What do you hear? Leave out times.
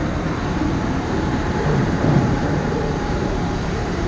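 Steady low rumble of an indoor ice rink's background noise, with the play too far down the ice to stand out.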